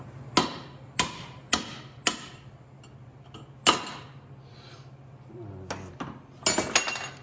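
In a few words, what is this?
welding and hammering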